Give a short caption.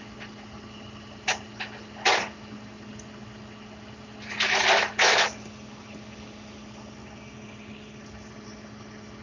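A vehicle engine idling with a steady hum, with a few sharp knocks or clanks.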